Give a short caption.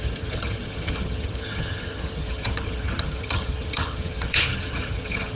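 Small metal parts and a hand driver clicking and tapping against an aluminium RC car chassis during assembly: scattered light clicks.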